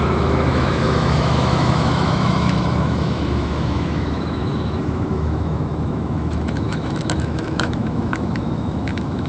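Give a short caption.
Cats eating dry food from plastic trays, with scattered small crunching clicks, over a steady low hum of traffic.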